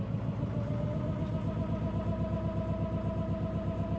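Boat engine running steadily with an even throb, and a high whine that rises slightly about a second in and then holds level.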